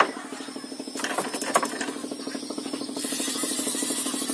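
A small engine runs steadily with a fast, even chugging. A few light clicks come in the first two seconds.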